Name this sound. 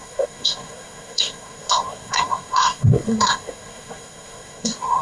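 computer mouse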